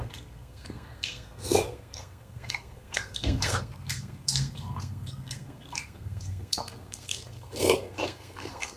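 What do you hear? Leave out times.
Eating sounds from two people eating rice and curry by hand: chewing and wet mouth smacks in short, irregular clicks.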